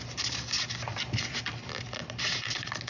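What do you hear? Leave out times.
A sheet of white paper being folded and creased by hand on a desk: irregular rustling and crinkling as it is slid, pressed and smoothed flat. A few louder rustles come in the latter part.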